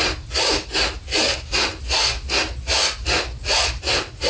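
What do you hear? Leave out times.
Rapid, rhythmic forceful breathing through the nose in a Kundalini yoga breathwork exercise.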